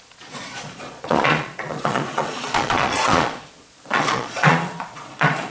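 Tree-stand cables and plastic-wrapped parts being handled and pulled out of the box: rustling with several irregular knocks and clatters, the loudest a little past halfway.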